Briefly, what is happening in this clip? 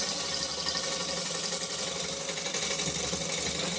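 Gouge cutting a spinning honey locust bowl blank on a wood lathe: a steady scraping cut over the lathe's motor hum.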